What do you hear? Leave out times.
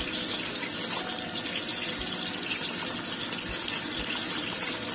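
Bell pepper pieces stuffed with minced fish frying in hot oil in a wok: a steady sizzle with fine crackling.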